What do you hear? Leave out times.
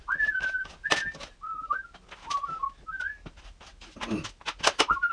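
A person whistling a wandering tune of short held and gliding notes. Alongside it come the short scrapes and taps of a drywall knife loading hot mud from a mud pan and pressing it into a plaster wall seam.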